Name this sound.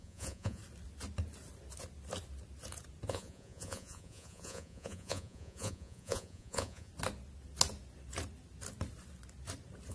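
slime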